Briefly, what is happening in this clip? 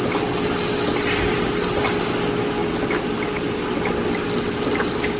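A glass of juice being drunk down in gulps, the swallows faint and scattered over a steady low hum.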